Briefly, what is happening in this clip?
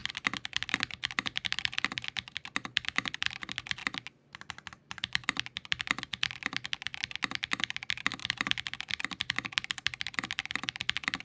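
Fast, continuous typing on a KBDFans Tofu60 2.0 60% mechanical keyboard, gasket-mounted with an aluminium plate, plate foam only and lubed Built by Nim linear switches.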